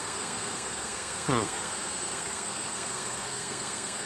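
Steady low buzz of a colony of honey bees swarming over an open hive.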